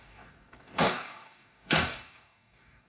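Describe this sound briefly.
A mallet striking a manual flooring nailer, driving nails through the edge of solid wood parquet boards to pull the joint tight and close a gap between them. About six sharp blows land at uneven intervals.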